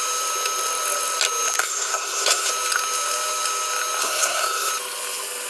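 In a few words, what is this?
pencil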